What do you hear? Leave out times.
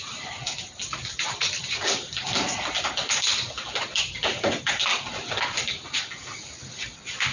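Masking tape being handled, pressed and rubbed down onto a model airplane's wing tip, heard as irregular soft rustles, crinkles and small clicks.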